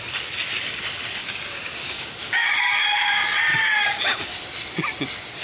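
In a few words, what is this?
rooster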